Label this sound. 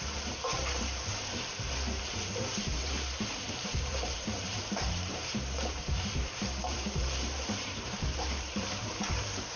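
frying onions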